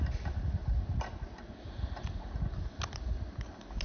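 A few sharp little clicks as the stainless steel screw-down caseback of a Casio Edifice watch is handled and turned back onto the case, over low rubbing from fingers and cloth. The sharpest click comes near the end.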